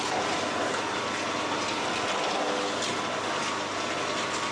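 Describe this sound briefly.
Two slow juicers, an all-stainless-steel Angel twin-gear juicer and an Omega VRT 350 vertical auger juicer, running together while apple pieces are fed in: a steady motor and gear hum with crunching, and a few sharp cracks as the apples are crushed.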